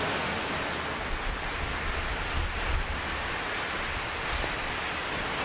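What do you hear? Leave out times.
Steady rush of Lake Superior surf and wind.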